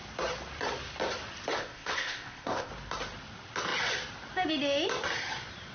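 Metal ladle scraping and knocking against a stainless steel wok as food is stir-fried, about two strokes a second, over a faint sizzle. A brief rising call is heard about three-quarters of the way through.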